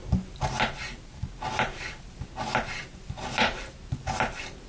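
Kitchen knife slicing a cucumber into thick pieces on a wooden cutting board: about six cuts, roughly one a second, each ending in a knock of the blade on the board.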